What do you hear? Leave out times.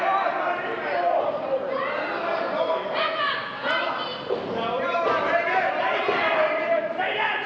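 Overlapping voices of wrestlers and spectators shouting and talking throughout, echoing in a large hall.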